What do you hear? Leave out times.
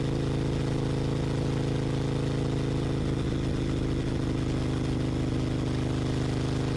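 Ducati Monster 1100 EVO's air-cooled L-twin running steadily through a Competition Werkes GP slip-on exhaust while riding.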